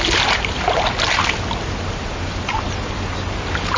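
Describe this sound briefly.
Water sloshing and dripping as a long-handled dip net is swept through shallow pond water and lifted out, in two spells.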